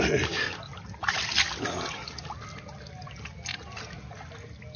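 Shallow lake water lapping and trickling among shoreline rocks, with a short vocal exclamation near the start and a few small clicks and splashes about one and a half seconds in.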